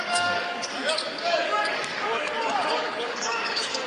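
Live basketball game sound: a basketball dribbled on a hardwood court, short squeaks, and the murmur of the arena crowd.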